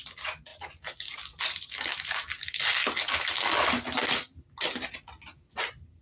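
Foil wrapper of a 2021 Bowman baseball card pack being torn open and crinkled, in short irregular rustles with the loudest tearing about two and a half to four seconds in.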